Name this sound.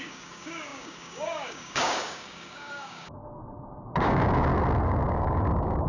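air cannon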